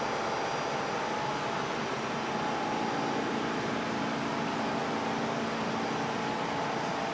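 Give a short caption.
Steady interior noise of an R46 subway car: an even rushing hiss with several steady hums that hold level, with no sudden sounds.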